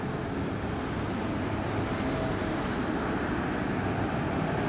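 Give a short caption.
Mercedes-Benz Actros heavy-haul trucks' diesel engines running under load while pulling the transformer, mixed with heavy rolling and road noise.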